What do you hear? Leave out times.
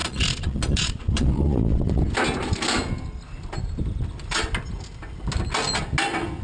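Steel transport chains and chain binders being unhooked and dropped into a trailer's chain box, clanking and rattling throughout.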